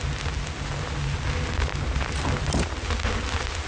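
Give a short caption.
Irregular crackles and pops over a steady low hum.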